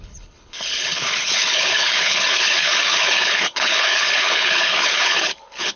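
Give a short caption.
Hand ice auger drilling a hole through river ice: a steady grinding scrape of the blades cutting ice as the crank is turned.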